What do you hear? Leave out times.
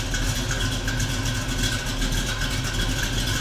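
1968 Camaro engine idling steadily.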